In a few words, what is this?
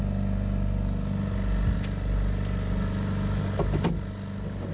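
boat motor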